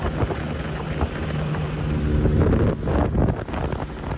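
Dinghy outboard motor running at speed, with wind buffeting the microphone.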